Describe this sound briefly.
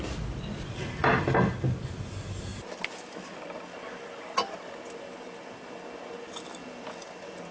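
Steel bar clamps being set on a glued-up panel: scattered bursts of light metallic clicks and clatter as the clamps are slid along their bars, positioned and tightened, with quiet between the bursts.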